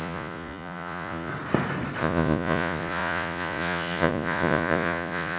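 Fireworks going off in the distance: scattered sharp cracks and pops at an irregular pace, coming more often from about one and a half seconds in.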